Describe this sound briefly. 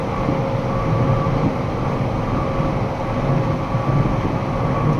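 Box truck's cab at highway cruising speed, about 70 mph: steady road and engine rumble with a constant droning hum.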